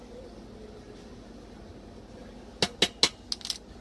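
Three quick sharp taps about a quarter second apart, then two fainter ones, from a measuring spoon knocked against a hard surface to empty out a spice, over a low steady kitchen hum.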